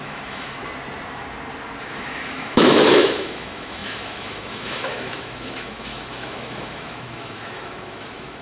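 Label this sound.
training mat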